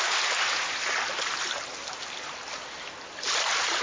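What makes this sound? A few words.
waves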